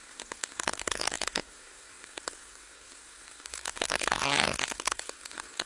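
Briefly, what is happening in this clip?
Radio static from a 1.2 GHz analog FPV video link's audio channel.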